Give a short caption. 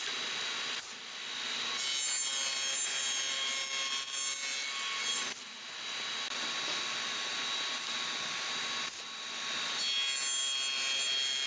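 Spindle moulder (wood shaper) cutter head spinning with a steady high whine.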